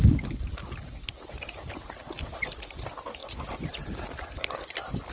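Footsteps of people and dogs walking on a path: scattered light scuffs and ticks, with low thumps about half a second in and again near the end.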